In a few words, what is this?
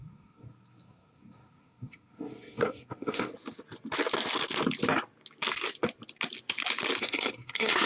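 foil wrapper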